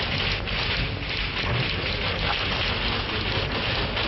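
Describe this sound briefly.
Steady hiss with scattered small crackles and ticks: the surface noise of a worn 1932 optical film soundtrack, with no dialogue over it.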